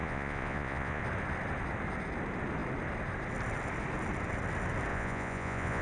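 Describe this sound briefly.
Onboard-camera audio of an electric FPV-Raptor 1600 model plane in flight: steady rush of air and propeller noise from its electric motor, in strongly gusting wind, with the propeller slightly out of balance.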